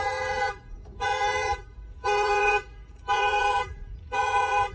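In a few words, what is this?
car horn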